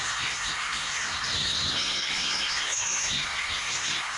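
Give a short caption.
Birdsong.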